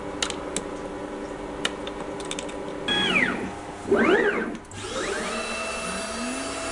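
A few light clicks of a hex key on clamp screws over a steady machine hum. Then, as a homemade CNC router starts its program, motor whines rise and fall in pitch with the axis moves, and the spindle spins up with a rising whine that levels off into a steady high tone.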